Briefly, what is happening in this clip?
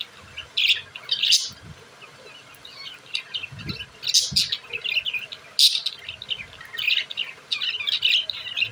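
A flock of caged budgerigars chattering: a constant stream of quick, high chirps and warbles, broken by about ten louder, sharper calls spread through.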